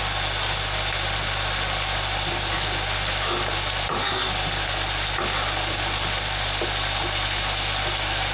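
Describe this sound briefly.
Chef's knife chopping bell pepper on a plastic cutting board.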